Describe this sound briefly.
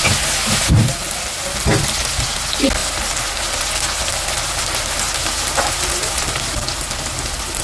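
Sliced onions and tomatoes sizzling in oil in a nonstick wok as they fry down until soft, with a spatula stirring and a few sharp knocks against the pan.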